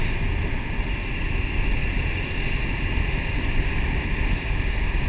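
Motorcycle riding at a steady speed, heard through a helmet-mounted camera's microphone: a constant rush of wind with engine and road rumble underneath.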